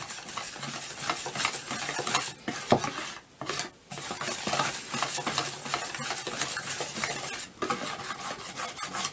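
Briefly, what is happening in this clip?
Wire whisk stirring flour into thin cake batter in a mixing bowl: continuous quick strokes of the whisk through the batter, with a few brief pauses, as the flour is worked in until no lumps remain.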